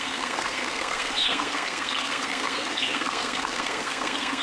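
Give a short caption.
Birds chirping and calling.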